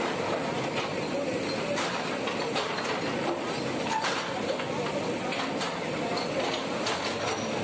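Diesel engines of JCB backhoe loaders running steadily, with irregular knocks and clatter of concrete and brick rubble as the buckets break down a building.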